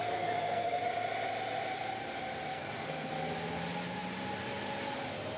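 Heavy trucks' engines labouring up a steep climb. A steady high whine slowly falls in pitch, and a lower engine note rises about three seconds in.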